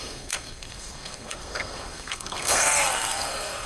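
Two sharp knocks about a second apart, then a splash-like rush with a falling whine that fades over about a second, as a hooked largemouth bass is brought to the side of a bass boat.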